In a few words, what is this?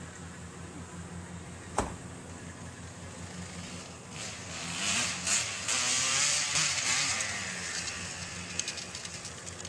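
dirt bike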